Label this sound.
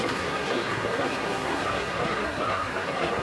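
steam train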